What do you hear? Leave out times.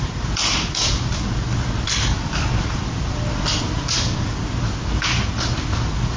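Irregular short scuffs and squeaks of two people moving barefoot through a partner knife drill, about eight in all and spaced unevenly, over a low steady hum.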